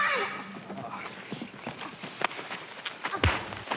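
A woman's cry trails off at the start, then a horse's hooves knock irregularly on the ground, with a heavy thud about three and a half seconds in.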